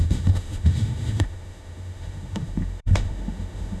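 A few scattered light clicks and rustles over a low steady hum, with the sharpest click just after three seconds in.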